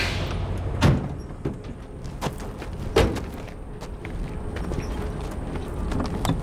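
Vintage fire truck's air brakes hiss as it comes to rest, then two heavy cab-door slams about two seconds apart, with the engine's low running underneath and lighter clicks and steps afterwards.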